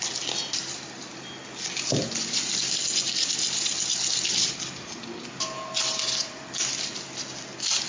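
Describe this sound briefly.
Gloved hands knead and squish sticky rice-flour dough in a stainless steel mixing bowl, with scattered knocks and clinks against the metal.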